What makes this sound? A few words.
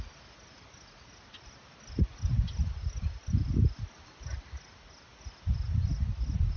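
cricket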